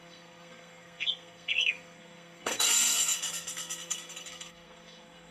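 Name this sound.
cooking pot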